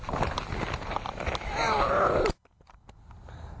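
Handling noise from a camera microphone being rubbed and knocked at close range, with a brief voice-like sound near two seconds in. It cuts off abruptly about two and a half seconds in, leaving a low, quiet background.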